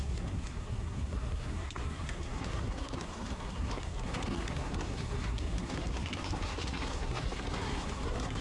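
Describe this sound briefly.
Mountain bike tyres rolling fast over loose, dry gravel, with stones crunching and pinging and the bike rattling, under steady wind rumble on the microphone.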